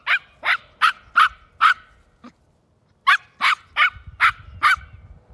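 Small dog yapping at a goat as it tries to herd it: a run of about six quick, high-pitched barks, a second's pause, then about five more.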